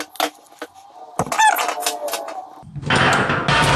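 Hand crimping tool squeezed onto a crimp-on ring terminal for a ground wire: small clicks, then a short wavering squeak from the tool about halfway through. Near the end comes a louder burst of handling noise as the tool is put down on the bench.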